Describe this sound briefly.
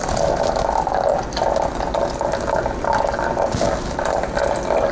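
Water poured in a thin stream from a glass measuring cup onto wet coarse coffee grounds in a Toddy cold brew container.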